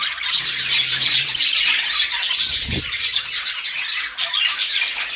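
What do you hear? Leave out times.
A flock of budgerigars chattering and warbling without pause, a dense tangle of high chirps and calls.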